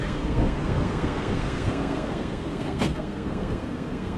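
Wind buffeting the microphone as a steady low rumble, over faint background voices, with one sharp click about three seconds in.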